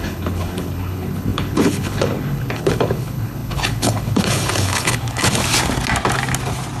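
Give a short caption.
Cardboard box and packing being handled and opened: scattered rustles, light scrapes and small knocks of cardboard, with some crinkling of packaging.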